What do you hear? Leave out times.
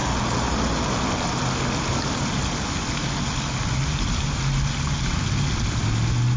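Steady rushing hiss of water spray from a pond fountain.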